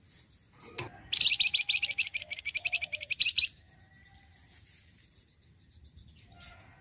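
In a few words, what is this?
songbird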